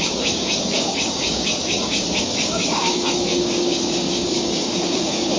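Insects chirping in a fast, even pulse, about four chirps a second, which smooths into a steady high drone later on; a faint steady low hum comes in about two and a half seconds in.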